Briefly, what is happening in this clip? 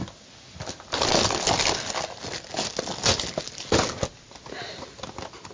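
Plastic shrink wrap on a sealed trading-card hobby box being slit with a knife and peeled off, in short bursts of tearing and crinkling plastic.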